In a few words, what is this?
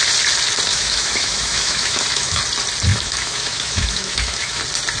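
frying chicken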